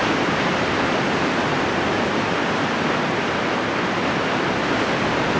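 Steady hiss of surf breaking along a beach, with no distinct waves standing out, cutting off suddenly at the end.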